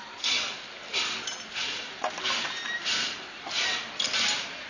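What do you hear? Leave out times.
Oil-fired 4-4-0 steam locomotive chuffing slowly.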